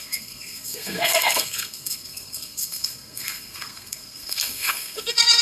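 Goats bleating: a shorter call about a second in, then a loud, quavering bleat near the end.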